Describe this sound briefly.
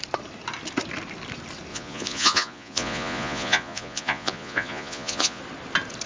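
Knife slicing through a crisp raw root vegetable in quick, irregular cuts, the slices clicking and tapping as they drop into a metal plate.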